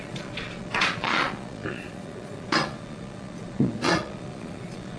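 Several sharp knocks and clatters of a takedown bow's riser with a limb attached being handled, turned around and set down on a wooden tabletop, the loudest about four seconds in.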